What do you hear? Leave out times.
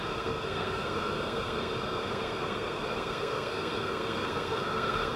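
Vehicle driving on a wet road: steady tyre and road noise with a running hum.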